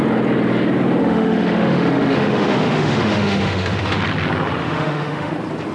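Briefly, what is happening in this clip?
A propeller-driven plane makes a low flyover.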